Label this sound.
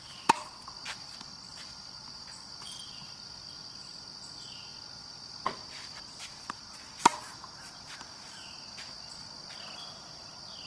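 tennis racket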